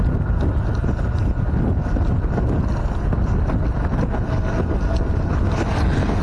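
Steady wind buffeting the microphone of a moving motorcycle, with the motorbike's engine running underneath.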